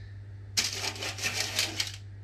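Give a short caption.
Wooden spatula scraping and crinkling against aluminium foil on a baking tray as baked puff pastries are pried loose and lifted, in several separate bouts of scraping. A steady low hum sits underneath.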